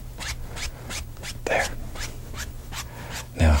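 Wide paintbrush stroked lightly back and forth over oil paint on canvas: a quick run of soft, scratchy bristle strokes, several a second.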